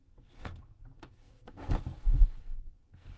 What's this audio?
Sound effects > Objects / House appliances
Wooden Drawer 04
drawer, open, wooden